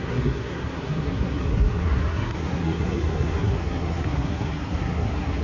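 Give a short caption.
2021 Dodge Journey SXT's 2.4-litre four-cylinder engine idling, a steady low rumble.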